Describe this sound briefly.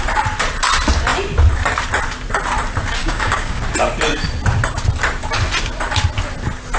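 Table tennis balls clicking off paddles and tables in casual rallies: a quick run of short, sharp ticks, with more from neighbouring tables.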